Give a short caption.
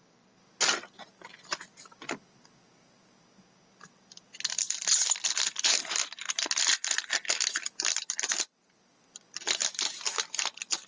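Foil trading-card pack wrapper crinkling and tearing as it is opened and crumpled by hand, in bursts of crackling.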